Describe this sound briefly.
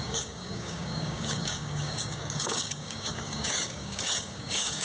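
Bonsai wire being wrapped by hand around boxwood branches: irregular small clicks, scrapes and leafy rustles.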